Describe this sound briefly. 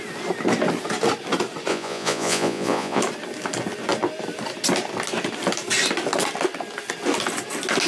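Plastic toy packaging and figure accessories being handled: irregular clicks, crinkles and light knocks, with a few sharper knocks.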